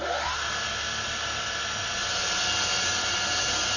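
Electric motor starting up: a whine rising over about half a second, then running steady with a loud hiss.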